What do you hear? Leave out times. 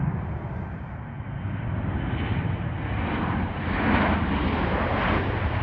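A Cessna Citation Latitude business jet's twin turbofans run as it lands.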